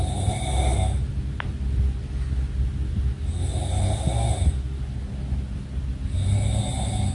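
A person snoring in their sleep, three long snores about three seconds apart, over a steady low hum.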